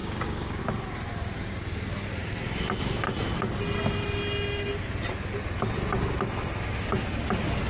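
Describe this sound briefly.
Hinged lever knife chopping guava on a metal board: short runs of sharp chopping strikes.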